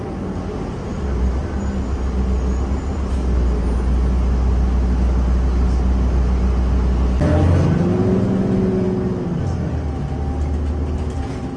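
City bus engine and drivetrain running while the bus drives, heard from inside the cabin as a steady low drone. About two-thirds of the way through the drone changes, and a tone dips and then rises again as the bus changes speed.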